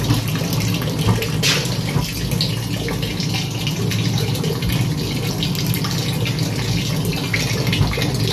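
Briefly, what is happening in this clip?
Water running in a thin stream from the hose of a homemade stove-coil water heater into a bucket, splashing and dripping, over a steady low rushing noise.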